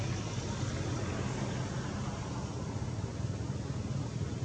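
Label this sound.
background rumble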